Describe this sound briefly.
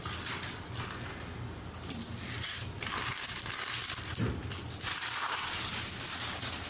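Plastic noodle packet crinkling and crackling in the hands while dry rice vermicelli (bihon) blocks are put into a pot of boiling water.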